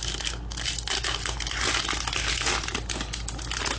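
Foil wrapper of a Pokémon booster pack crinkling as it is handled and opened, with rapid irregular crackles.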